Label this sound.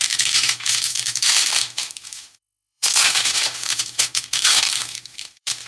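card pack wrapper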